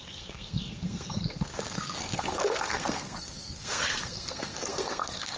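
River water sloshing and trickling around an angler's waders as he stands in the current playing a fish, with scattered small splashes.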